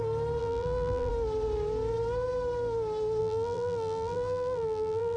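7-inch FPV quadcopter's Emax Eco II 2807 1300KV motors and propellers whining at a steady pitch that wavers slightly as the throttle is adjusted, while the drone flies slowly and low, coming in to land.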